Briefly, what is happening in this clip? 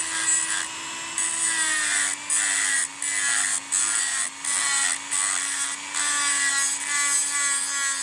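Electric rotary tool with a small cutting disc whining steadily, its pitch dipping each time the disc grinds against the steel pickup trigger lug on a motorcycle's magneto flywheel, cutting the lug down to change the ignition pulse. The grinding comes in many short passes.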